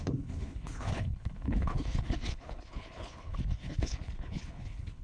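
Handling noise on a pole-mounted action camera: irregular knocks, bumps and rubbing from fingers and the mount, over a steady low rumble of wind on the microphone.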